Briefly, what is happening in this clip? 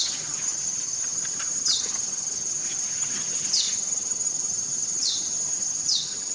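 A steady, high-pitched drone of insects.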